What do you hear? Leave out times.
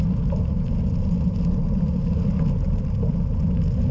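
Steady low rumble of wind buffeting the microphone.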